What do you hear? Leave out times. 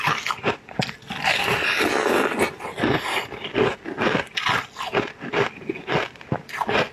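Close-miked eating sounds: biting into and chewing a pink dragon-fruit jelly cake, a dense, irregular run of clicks and wet mouth noises.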